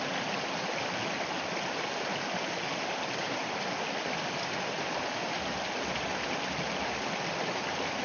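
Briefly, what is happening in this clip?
A fast-flowing river rushing steadily.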